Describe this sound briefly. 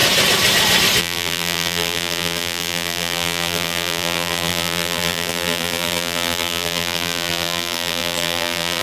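Antique steam traction engine running steadily, belted to a sawmill, with the mill's machinery running alongside: a dense, even mechanical clatter with a wavering hum, unchanged throughout.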